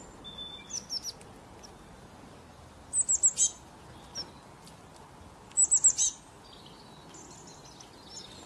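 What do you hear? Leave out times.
A small songbird chirping.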